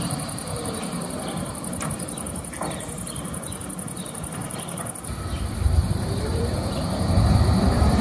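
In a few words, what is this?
tram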